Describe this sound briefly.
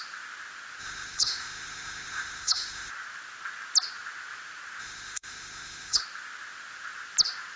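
Red bat (Myotis rufoniger) calls.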